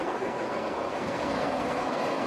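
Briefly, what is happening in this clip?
Freight locomotive's multi-note chord air horn sounding four blasts, long, long, short, long: the standard grade-crossing signal. After the last blast, loaded freight cars roll past with wheels clacking over the rail joints.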